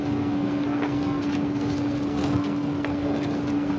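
A machine's steady hum that starts just after the beginning, over a rushing noise, with a few light clicks.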